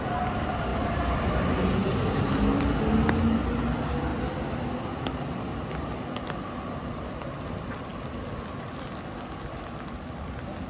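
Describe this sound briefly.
Traffic on a wet city street in heavy rain: vehicles pass over a steady rain haze.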